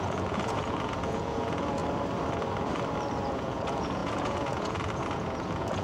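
Rolling noise of a ride along a rough concrete sidewalk over a steady hum of city street traffic, with a couple of sharp knocks near the end.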